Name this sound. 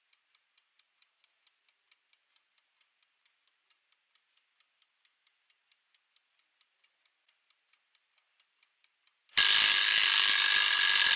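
kitchen timer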